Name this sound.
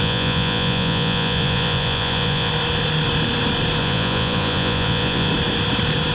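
RC helicopter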